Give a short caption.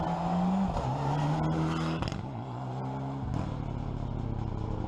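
Rally car engines revving hard as the cars climb the stage, the pitch sweeping up and dropping back again and again with each gear change and corner.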